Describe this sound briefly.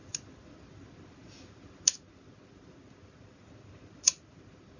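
Copal-SV leaf shutter of a Yashica-44 twin-lens reflex being worked by hand.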